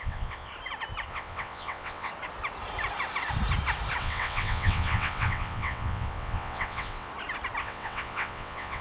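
Birds singing, many quick chirps overlapping, with a low rumble from about three and a half to eight and a half seconds in.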